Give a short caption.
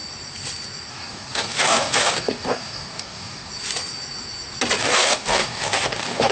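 Metal shovel scraping and scooping cement mortar in a steel wheelbarrow.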